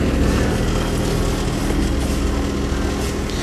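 A steady low mechanical hum, with a few faint knocks of footsteps as someone steps up into the trailer.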